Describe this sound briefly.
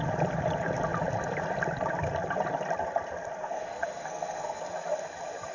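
Scuba diver breathing through a regulator underwater.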